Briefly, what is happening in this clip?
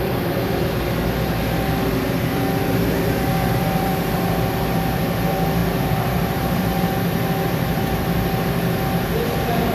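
Steady hum of a powered-up CNC machining centre and its shop, holding several steady tones.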